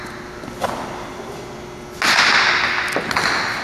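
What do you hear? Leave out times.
Jai alai pelota striking the walls and floor of the cancha, each impact ringing with a long echo in the large hall.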